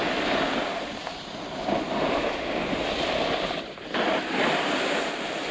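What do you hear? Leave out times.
Snowboard riding over soft spring snow: the board's base and edges hiss and scrape on the snow, swelling and easing with the turns.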